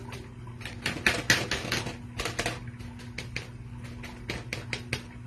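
Chippy bristle brush dabbing wet Mod Podge onto a napkin and muslin laid on a wire rack in a foil tray: a quick, irregular run of light taps and clicks.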